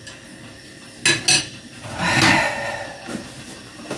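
Kitchen dishes and cutlery clinking: two sharp clicks about a second in, then a louder ringing clink a second later, followed by a few small taps.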